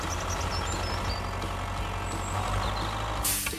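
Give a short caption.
Tractor engine running steadily with a low rumble.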